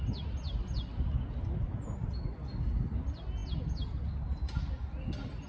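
Small songbird giving short, high chirps that fall in pitch, in quick runs of three or four, once at the start and again a little past halfway, over a steady low rumble.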